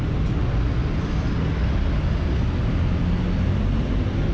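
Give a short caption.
Steady road traffic noise from a busy multi-lane road.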